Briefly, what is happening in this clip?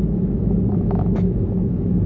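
Steady low rumble of road and tyre noise inside a car's cabin while driving.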